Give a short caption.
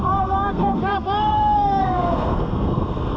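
Steady wind rushing over the helmet camera's microphone during a parachute canopy flight, with a man's high, sliding vocal whoops.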